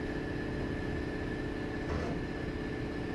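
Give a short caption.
Steady machine hum holding several fixed tones, unchanging throughout.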